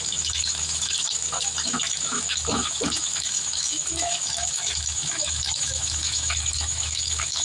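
Marinated boneless chicken pieces frying in hot cooking oil in a frying pan: a steady sizzle with frequent small crackles and pops.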